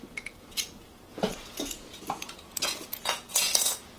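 Acrylic keychains with metal key rings clinking and rattling as they are handled, in short, scattered clicks.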